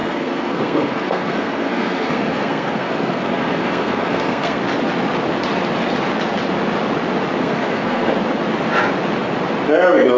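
Steady hiss of classroom room tone carried over a video-conference audio link, with a couple of faint knocks.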